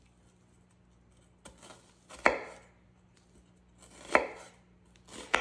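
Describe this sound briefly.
Chef's knife cutting a red onion on a wooden cutting board: irregular crisp slices and knife knocks on the board.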